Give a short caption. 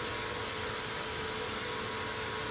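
Bissell PowerForce Compact bagless upright vacuum running steadily through its hose nozzle, a rush of air with a steady whine, as it sucks up popcorn.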